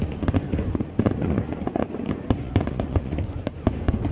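Aerial firework shells bursting in rapid, overlapping bangs over a continuous low rumble, as in the dense finale of a large display.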